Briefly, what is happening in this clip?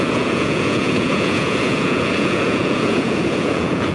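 Shorebreak waves breaking and washing up a sand beach, a steady, continuous rush of surf.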